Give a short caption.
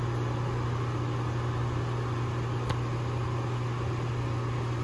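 Steady low hum throughout.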